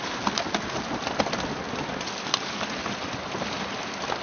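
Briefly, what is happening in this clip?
Water splashing and churning as a crowded pond of trout thrash at the surface while being scooped out with a long-handled dip net, over a steady rush of running water.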